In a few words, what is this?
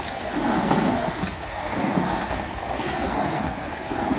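wading splashes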